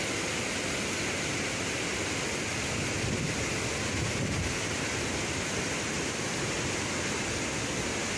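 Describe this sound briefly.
Wachirathan Waterfall's heavy cascade pouring into a rocky pool.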